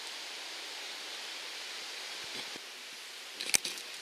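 Steady outdoor hiss, then a short burst of rustling with a sharp crack about three and a half seconds in, as someone pushes through ferns and undergrowth.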